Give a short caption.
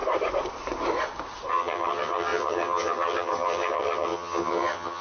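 Wooden spatula scraping and stirring eggs in a frying pan: quick, soft scrapes in runs.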